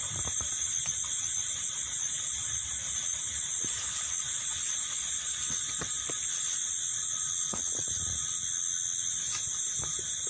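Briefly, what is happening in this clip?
Night insect chorus, crickets trilling steadily in a high, fine-pulsed buzz, with a lower continuous hum underneath.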